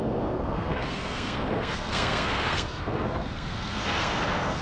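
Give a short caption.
Wind rushing over the microphone of a skydiver descending under an open parachute canopy, a steady low rushing that swells and dips in irregular gusts.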